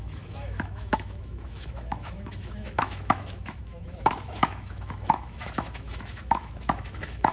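Rubber handball being hit by players' hands and smacking off the wall and court in a rally: an irregular run of sharp smacks, sometimes two or three within a second.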